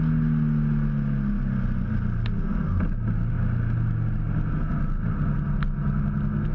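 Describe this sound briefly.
Motorcycle engine heard on board the moving bike, its pitch rising and falling several times with the throttle through the bends, over a steady rush of wind noise.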